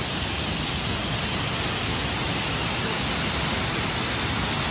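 Waterfall pouring over a high man-made wall: a steady, loud rush of falling water.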